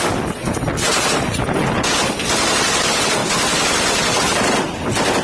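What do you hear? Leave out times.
Twin-mounted M240 7.62 mm machine guns firing in several short bursts.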